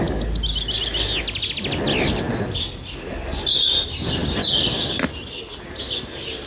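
Garden birds chirping and singing, with short calls and rapid trills, the loudest about three and a half and four and a half seconds in. Under them come soft scraping rustles as a stick pushes banana peels into the compost of a planter tub, and there is one sharp click.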